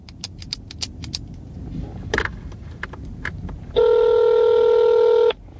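Telephone ringback tone heard over the phone's speaker: one steady ring of about a second and a half, starting about four seconds in, after a stretch of light clicks and taps.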